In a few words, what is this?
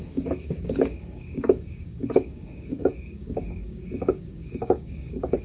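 oil jug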